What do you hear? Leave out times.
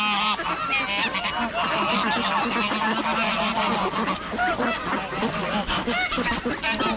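A flock of domestic geese honking, many calls overlapping without a pause.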